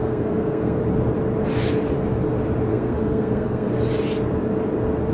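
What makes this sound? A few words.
machine hum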